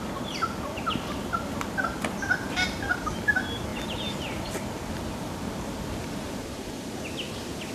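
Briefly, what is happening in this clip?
Wild birds calling.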